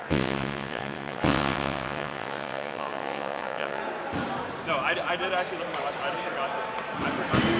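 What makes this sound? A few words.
ball bounce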